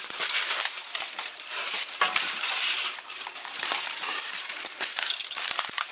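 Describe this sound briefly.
Compaq Presario F500 laptop being hammered and broken apart by hand: plastic casing cracking and crunching in a dense run of snaps, with loose fragments and shards clinking.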